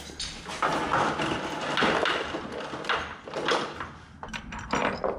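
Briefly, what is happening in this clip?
Steel chain, carabiners and a block-and-tackle pulley block being handled and hooked up: irregular clinks, clatters and rattles of metal hardware.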